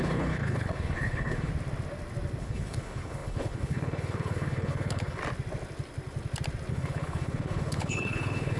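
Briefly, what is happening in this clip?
Motor scooter running while being ridden slowly along a street.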